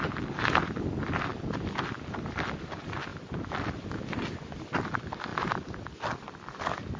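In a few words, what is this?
footsteps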